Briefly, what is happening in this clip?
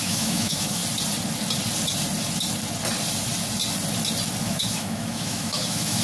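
Shrimp and garlic sizzling in hot oil in a stainless steel wok, stir-fried with a metal spatula. Frequent short clicks and scrapes of the spatula against the wok sound over the steady sizzle.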